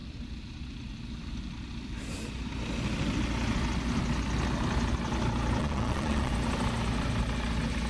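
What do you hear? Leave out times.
Rotax 912S flat-four engine and propeller of an Allegro 2000 ultralight running at low taxi power as the plane taxis on grass.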